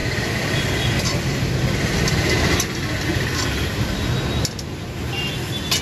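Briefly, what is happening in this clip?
A long metal ladle stirring and scraping through a steel wok of thick sauced gobi Manchurian, with a few sharp clinks of metal on metal, over a steady low rumble of street noise.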